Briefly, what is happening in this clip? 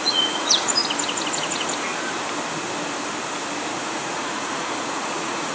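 Steady outdoor hiss with birds chirping.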